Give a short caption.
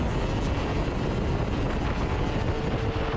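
Two-stroke scooter engine pulling away hard.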